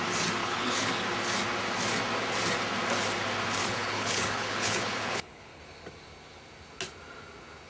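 A machine running with a steady hum and a rhythmic scrape about twice a second, cutting off suddenly about five seconds in. One sharp click follows near the end.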